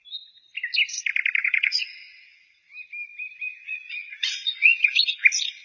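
Birds singing: chirps and whistled notes in two phrases, the first with a quick trill of about eight notes, the second, after a short pause, more varied.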